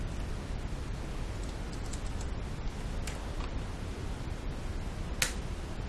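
A few scattered computer keyboard keystrokes, typing a search term, over a steady background hiss. The sharpest click comes a little after five seconds in.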